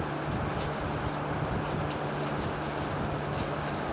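Plastic wrap rustling and the cabinet of a portable trolley speaker being handled as it is unwrapped, over a steady low hum and room noise.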